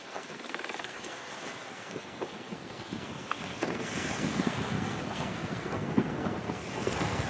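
Wind buffeting the microphone over the rush and slap of choppy water, growing louder from about halfway through.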